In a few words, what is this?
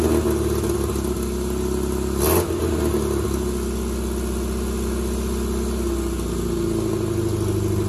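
car engine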